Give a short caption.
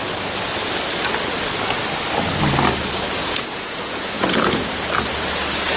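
Steady rushing of creek water.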